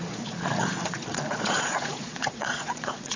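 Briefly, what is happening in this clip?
Pug chewing and gnawing slowly at a hand-held treat.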